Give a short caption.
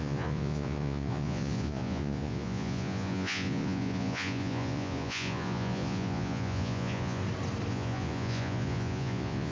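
City street traffic: a steady low rumble of car engines and road noise, with voices of people nearby.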